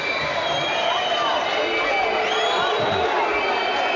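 Crowd in a sports hall: a steady background of chatter from the stands with scattered faint calls, while spectators wait on a penalty shot.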